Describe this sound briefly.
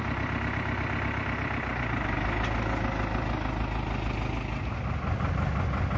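Farm tractor's diesel engine running steadily in deep mud.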